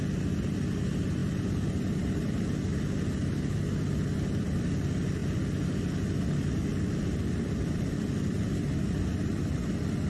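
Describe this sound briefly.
Seaplane's propeller engine droning steadily in flight, heard from inside the cabin: a low, even drone that holds the same pitch and loudness throughout.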